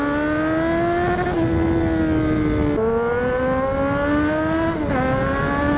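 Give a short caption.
Kawasaki inline-four superbike engine accelerating through the gears: the revs climb steadily.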